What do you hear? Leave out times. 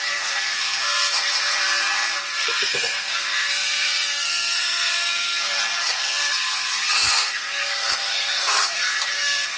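Remington electric beard trimmer buzzing steadily as it cuts through beard hair, with a few light knocks against the face.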